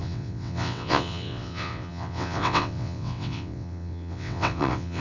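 Plastic toy food and play dishes clicking and clattering as they are handled and put into a small box toy oven: a few sharp taps about one, three and five seconds in, over a steady low hum.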